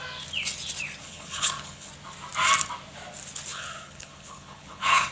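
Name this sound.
chicken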